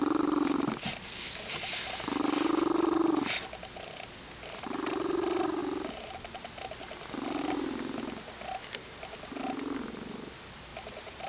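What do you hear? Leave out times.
Lynx-point Siamese cat purring very loudly.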